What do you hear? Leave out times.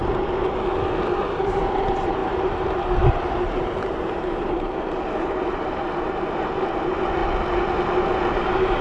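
Steady road noise from a bicycle ridden at speed.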